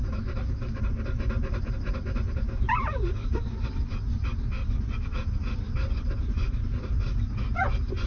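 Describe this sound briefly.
Mother dog panting steadily close up.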